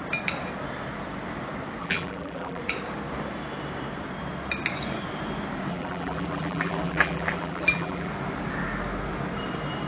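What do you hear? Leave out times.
A metal spoon clinking and scraping against a stainless steel bowl as a layer of milk-soaked vermicelli is spread and pressed flat, in scattered irregular clicks over a steady background hiss.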